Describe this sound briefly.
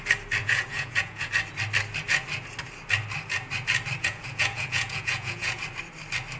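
Cashew nuts being rubbed back and forth across a small stainless steel hand grater.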